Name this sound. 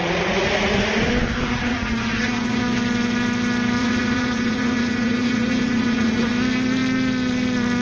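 drone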